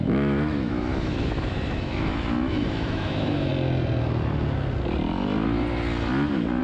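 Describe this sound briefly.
Dirt bike engine running while being ridden, its revs rising and falling repeatedly as the throttle is worked, with a constant low rush of wind on the microphone.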